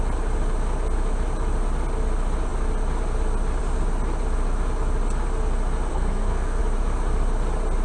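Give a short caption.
Semi-truck's diesel engine idling steadily, heard from inside the parked cab.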